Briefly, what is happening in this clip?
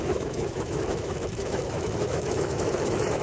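Boeing Stearman biplane's radial engine and propeller running steadily, heard from the open cockpit as the plane taxis.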